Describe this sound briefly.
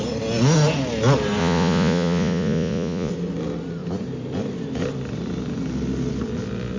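Kawasaki KMX 125 two-stroke single-cylinder dirt bike engine revving up and down repeatedly as it is ridden, its exhaust silencer packed with fiberglass roving mat.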